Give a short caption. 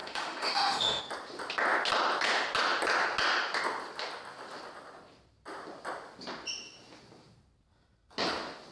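Table tennis ball clicking against paddles and the table in quick rallies, the hits coming in runs with short pauses between points.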